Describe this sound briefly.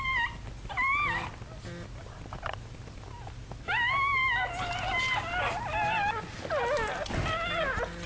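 Golden Doodle whimpering.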